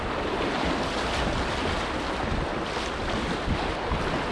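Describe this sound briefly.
Rushing whitewater: first a waterfall pouring down beside a fish ladder, a dense noise heavy in the low end.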